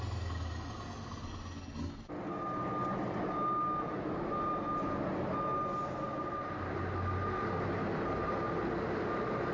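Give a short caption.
Scania V8 truck engines on open, straight-through exhaust pipes driving past, loud, the engine note rising and falling in steps as they pull away through the gears.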